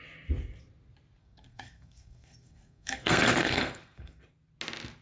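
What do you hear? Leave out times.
Small metal parts of an Andis GTX trimmer, its blade screws and blade, clicking and clattering as they are taken off and set down on a hard surface.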